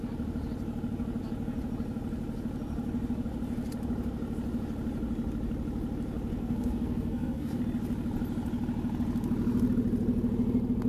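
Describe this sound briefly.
Aston Martin V12 Vantage's V12 engine idling steadily, heard close at the tailpipe.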